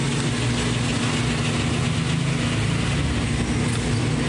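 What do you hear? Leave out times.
A loud, steady low mechanical hum of a running motor, holding an even pitch throughout.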